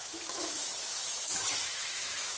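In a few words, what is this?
stir-frying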